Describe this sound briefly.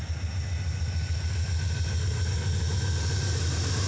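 Amtrak diesel locomotive and passenger coaches passing close by.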